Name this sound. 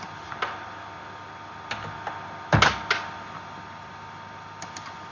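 computer mouse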